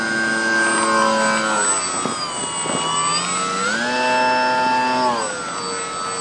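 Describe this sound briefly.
Grayson Hobby GH2217-09 brushless motor spinning a 10x5 propeller on a foam-board RC plane in flight, whining.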